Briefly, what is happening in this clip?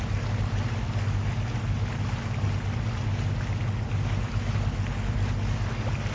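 Seawater rushing and splashing along the hull of a Leopard 38 sailing catamaran under way, over a steady low hum.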